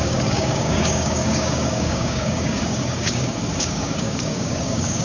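Steady outdoor background rumble and hiss, with two faint clicks a little past the middle.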